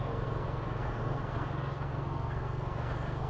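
Steady drone of a vehicle's engine with road and wind noise, cruising at an even speed.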